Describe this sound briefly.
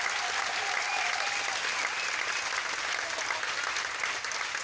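Audience applauding.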